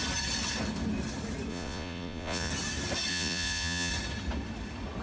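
LHB passenger coaches rolling slowly past on the track with a steady low rumble. A high metallic wheel squeal rises over it twice: once around the start and again about three seconds in.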